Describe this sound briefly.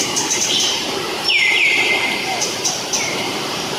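A bird calling.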